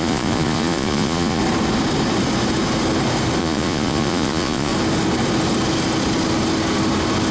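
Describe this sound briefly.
Cessna 172's engine and propeller running steadily, heard inside the cockpit.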